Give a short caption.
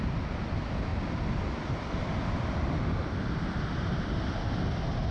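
Rough sea surf breaking and washing over a rocky shore, a steady wash of noise with no single standout crash, with wind buffeting the microphone.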